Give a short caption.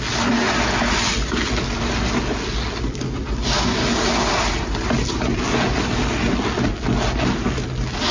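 Soap-loaded sponges squeezed by hand in a bucket of thick dish-soap foam paste.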